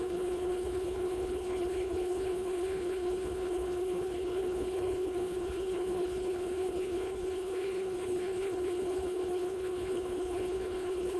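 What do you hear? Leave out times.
Pneumatic air scribe buzzing at a steady, unchanging pitch as its needle tip chips rock matrix away from fossil fish teeth.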